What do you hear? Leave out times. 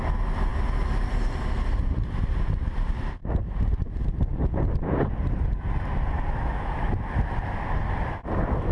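Wind buffeting the microphone of a camera mounted on a moving bicycle, with road noise from the ride: a steady, loud low rumble.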